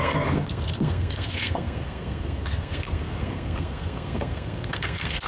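Photo cards being handled on a sheet of paper: a few faint taps and light scrapes as one card is lifted off and the next is laid down, the sharpest click near the end.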